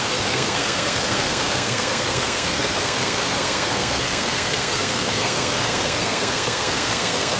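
Waterfall rushing: a steady, even hiss of falling water that does not change.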